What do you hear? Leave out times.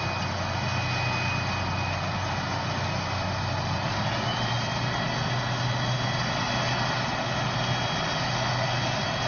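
New Holland 8060 combine harvester running steadily while harvesting rice, a deep engine drone throughout.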